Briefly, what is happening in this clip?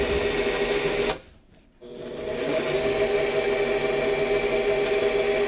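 Masterflex 7550-60 computerized peristaltic pump drive running, its motor and quick-load roller head giving a steady whine.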